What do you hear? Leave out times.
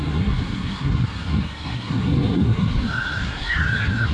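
Wind buffeting the microphone in uneven gusts.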